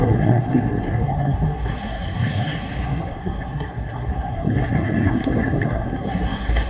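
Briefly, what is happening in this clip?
Scuba diver breathing through a regulator, heard underwater.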